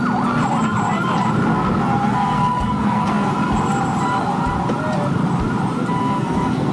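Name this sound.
siren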